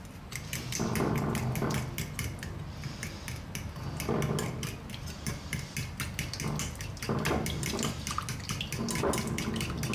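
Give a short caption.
A few separate clinks and knocks as ingredients go into a ceramic bowl.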